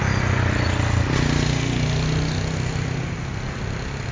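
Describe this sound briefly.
Roadside traffic: motor vehicles passing on the road.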